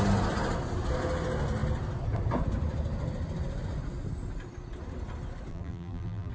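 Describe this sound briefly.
A 2008 Volvo A25E articulated dump truck's diesel engine running under load as the truck pulls away and drives off across a field.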